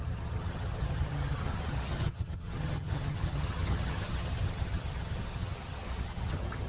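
Wind buffeting the microphone: a steady rushing noise with a heavy low rumble, whose hiss briefly drops out twice between about two and two and a half seconds in.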